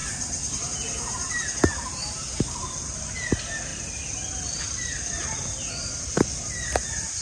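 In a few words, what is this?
bird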